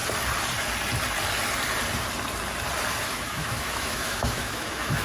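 Curry chicken sizzling steadily in a pot on a gas stove. A spatula knocks against the pot twice: faintly just after the start, and more sharply about four and a half seconds in.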